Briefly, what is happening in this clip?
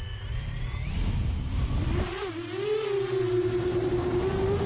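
7-inch FPV quadcopter's four EMAX ECO II 2807 1500Kv brushless motors spinning three-blade 7-inch props. They whine steadily at idle.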